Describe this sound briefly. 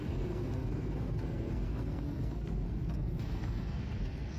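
Steady road traffic noise of motorbikes and scooters passing on a road, engines and tyres running without a break.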